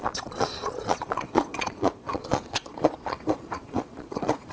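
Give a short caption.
Close-miked eating of spicy ramen noodles and napa cabbage kimchi: a quick, steady run of wet chewing and crunching clicks.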